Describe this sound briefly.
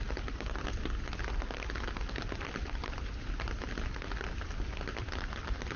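Steady rain falling, with many sharp drop ticks scattered throughout.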